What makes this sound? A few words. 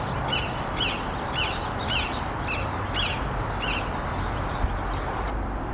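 hawk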